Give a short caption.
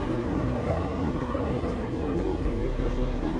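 Volvo B7TL double-decker bus running along, heard from inside on the upper deck: a steady engine and drivetrain drone with a slight whine from the engine cooling fan.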